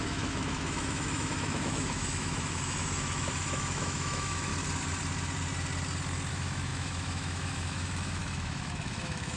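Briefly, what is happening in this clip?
Diesel engine of a JCB compact track loader running while it loads a round silage bale onto a bale tube wrapper.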